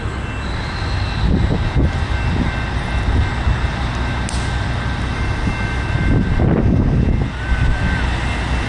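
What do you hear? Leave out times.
A train rolling in: the steady low rumble of the locomotive's engine and the cars moving Monon Business Car #2 along the track, with a few sharp clicks along the way.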